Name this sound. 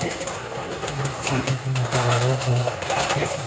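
bird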